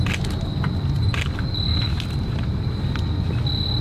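Crickets trilling at a steady high pitch, swelling louder about every two seconds, over a constant low rumble, with a few sharp clicks scattered through.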